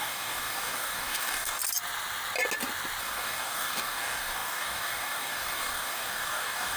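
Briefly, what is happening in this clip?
Pork and greens sizzling steadily in a frying pan.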